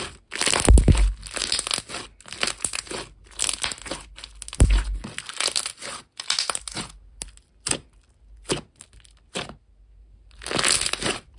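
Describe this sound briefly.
Thick glossy slime being squeezed, folded and pressed by hand, giving dense runs of wet clicks, crackles and bubble pops, with three dull thumps of the slime pressed against a steel sink.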